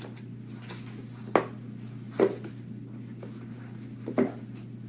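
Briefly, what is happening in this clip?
Spring door stop twanging again and again as a puppy paws and bites it.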